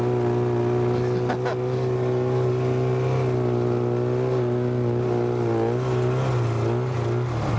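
1995 Polaris Indy Trail 500 snowmobile's two-stroke engine running steadily at speed under way. Its note wavers and then drops to a lower, rougher sound near the end. The owner thinks this sled most likely needs seals, gaskets or engine work.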